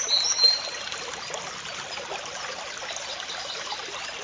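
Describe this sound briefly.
Steady trickle and rush of a small rocky stream, with short high bird chirps coming in a few times.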